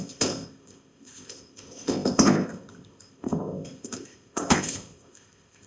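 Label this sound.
pattern pinning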